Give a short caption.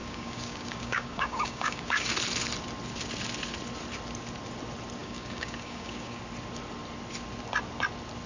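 Pekin ducks dabbling and rooting with their bills in loose soil and leaf litter, a scatter of rustles and clicks.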